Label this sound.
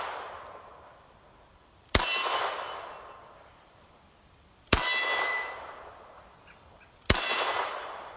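pistol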